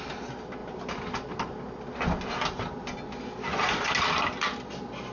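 Metal motherboard tray being slid out of a steel PC case: light clicks and a knock a little over one and a half seconds in, then scraping of metal on metal as the tray slides, around three and a half seconds in and again near the end.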